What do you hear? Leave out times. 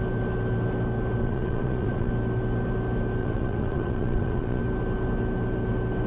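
Cirrus SR22's six-cylinder piston engine idling steadily with the propeller turning, a constant drone with a steady high whine over it.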